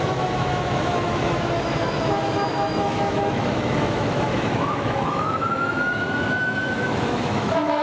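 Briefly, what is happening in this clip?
Fire engine sirens wailing: a long siren tone that slowly falls in pitch.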